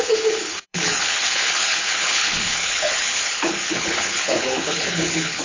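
Chicken liver and gizzard masala sizzling in an aluminium pot over a gas flame while a wooden spatula stirs it through, in the final frying-down (bhuna) stage; a steady frying hiss with stirring and scraping, cut by two brief dropouts near the start.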